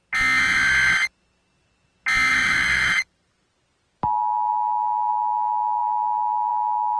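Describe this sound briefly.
Emergency Alert System broadcast tones.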